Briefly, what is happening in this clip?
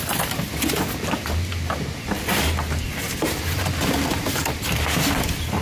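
Cardboard box and packing being handled as a chainsaw is lifted out: irregular scrapes, rustles and light knocks.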